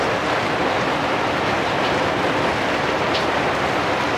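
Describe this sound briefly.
Steady rain falling on corrugated metal roofs and a wet lane, a continuous even hiss with no let-up.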